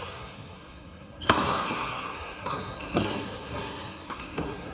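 Badminton rackets striking a shuttlecock in a fast doubles rally: several sharp hits, the loudest about a second in, each ringing briefly in the large hall.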